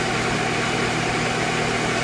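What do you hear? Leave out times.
Electric fireplace running: a faint, steady mechanical hum with no crackle.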